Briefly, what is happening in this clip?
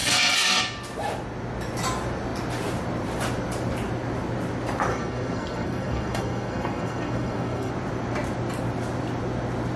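A metal knife clinking and scraping against the stainless-steel chute and bowl of an electric tomato mill.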